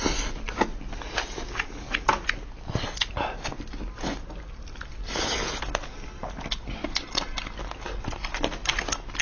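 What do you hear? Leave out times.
Close-miked eating sounds: chewing and slurping mouthfuls of rice, braised chicken wings and green beans, with chopsticks clicking and scraping against the rice bowls.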